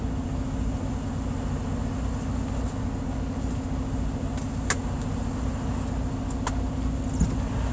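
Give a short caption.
Semi-truck diesel engine idling steadily, heard from inside the cab.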